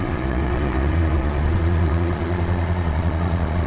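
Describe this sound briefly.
Onboard sound of a 1996 Isuzu Cubic KC-LV280N city bus under way: the diesel engine runs with a steady low drone over road noise.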